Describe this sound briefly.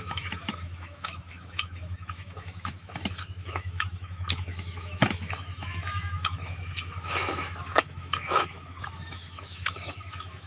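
Close-up eating sounds: chewing and mouth clicks, with fingers mixing and scraping rice and mutton curry on a steel plate.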